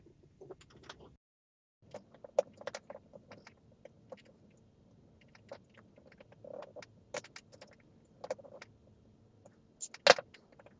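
Light, scattered clicks and taps of a plastic 12-gauge shotgun shell and tools being handled on a wooden jig and board, with a sharper double knock near the end.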